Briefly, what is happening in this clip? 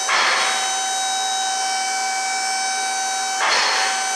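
Vehicle lift of an alignment rack raising a van.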